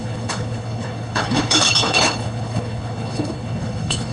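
A spoon clinking against glass and dishware while seasonings are measured out: a light click, then a cluster of ringing clinks about one and a half seconds in and one more near the end, over a steady low hum.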